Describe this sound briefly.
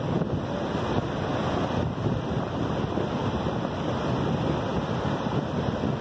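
Steady roar of the flood-swollen Iguaçu River, muddy water churning through rapids and pouring over the falls just below.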